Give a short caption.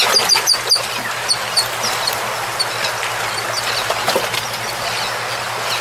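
Paintbrush bristles rasping over paper in quick back-and-forth strokes.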